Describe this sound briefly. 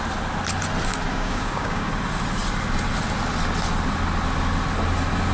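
Minibus engine and drivetrain heard from inside the cabin while driving.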